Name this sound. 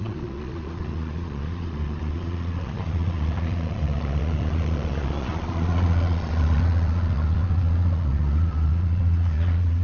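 engine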